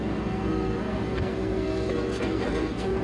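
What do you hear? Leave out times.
Excavator diesel engine and hydraulics running under load, heard from inside the cab, with a hydraulic whine that rises and falls several times. Repeated sharp knocks and scrapes come from the bucket digging soil in the trench.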